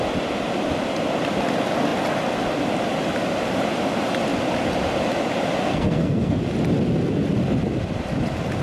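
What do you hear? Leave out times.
Chena River water churning out in whitewater from under the lowered flood-control gates, a steady rushing roar.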